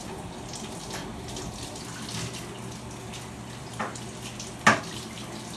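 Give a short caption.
Tap water running steadily into a utility sink as an inflatable lifejacket is rinsed under the faucet.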